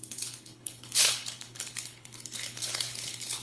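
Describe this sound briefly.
Foil wrapper of a Pokémon booster pack crinkling in the hands as it is torn open.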